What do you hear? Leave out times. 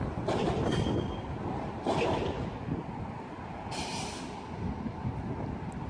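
Manchester Metrolink Bombardier M5000 tram pulling into the terminus. A steady running rumble is broken by several sharp knocks of the wheels over track joints.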